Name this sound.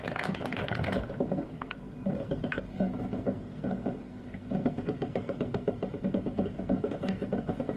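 knife cutting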